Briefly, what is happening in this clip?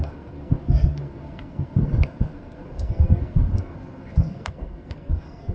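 Small grey plastic parts of a Panther tank assembly-puzzle model clicking and knocking as they are handled and pressed together by hand. Irregular sharp clicks come among duller bumps.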